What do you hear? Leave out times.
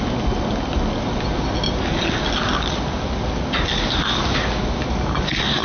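Meringue being folded into chocolate chiffon cake batter in a glass bowl.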